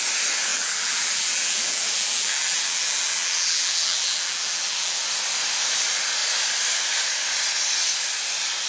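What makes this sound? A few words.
steam locomotive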